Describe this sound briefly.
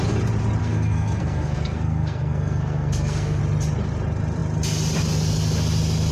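Bus diesel engine running, heard from inside the passenger cabin.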